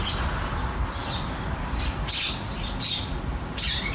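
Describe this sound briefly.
Small birds chirping.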